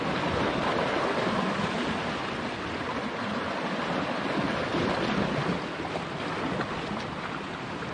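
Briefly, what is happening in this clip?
Sea surf washing against shoreline rocks: a steady rushing that swells and eases, with wind buffeting the microphone.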